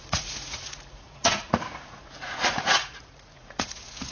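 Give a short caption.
A long-handled tool breaking up and scraping packed wet snow and ice off paving stones, in repeated sharp strikes and scrapes.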